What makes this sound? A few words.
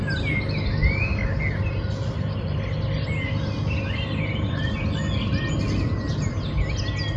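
birds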